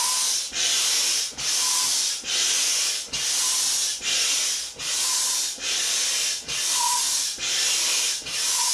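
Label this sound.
hand pump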